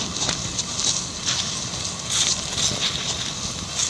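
Thermite still burning and glowing in a metal bowl: a steady hiss with scattered, irregular crackles and pops.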